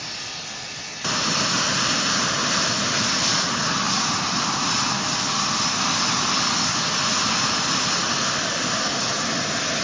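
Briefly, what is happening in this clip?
F-16 jet engines running on the flight line: a steady jet hiss and rumble with a held whine.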